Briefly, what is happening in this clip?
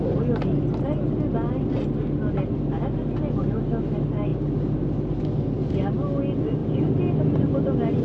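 Coach bus heard from inside the passenger cabin while driving: a steady engine drone mixed with road noise. Faint, indistinct voices sit underneath.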